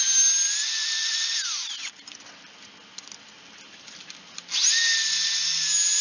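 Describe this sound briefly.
Corded electric drill spinning a cheap wire cup brush against the rusty parts of an old bench vise, scrubbing them clean after a vinegar soak.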